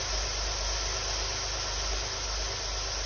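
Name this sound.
car engine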